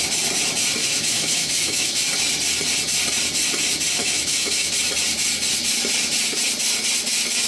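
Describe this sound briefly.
Small horizontal model steam engine running on live steam at low pressure, its exhaust giving a rapid, even, hissing beat.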